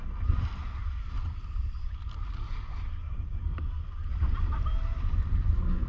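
Wind buffeting the microphone, a steady low rumble, over a faint wash of small waves on a shingle beach.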